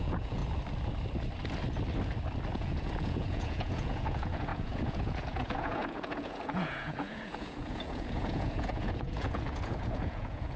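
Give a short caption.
Mountain bike rolling fast down a dirt forest trail: continuous wind buffeting on the microphone over the rumble of the tyres, with small knocks and rattles as the bike runs over the rough ground.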